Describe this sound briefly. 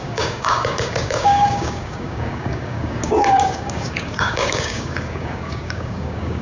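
Tableware clinking: scattered light clicks and taps in small clusters, with two or three short ringing pings.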